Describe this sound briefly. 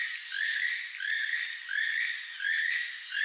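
Keel-billed toucan calling.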